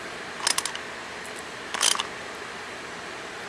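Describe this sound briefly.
Socket ratchet clicking in short runs, over and over, as it turns a 1/4-inch pipe tap to cut threads into a Briggs & Stratton engine's cylinder head.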